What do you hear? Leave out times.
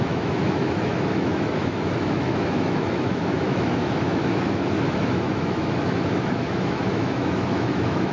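Istobal M'Start rollover car wash gantry in operation.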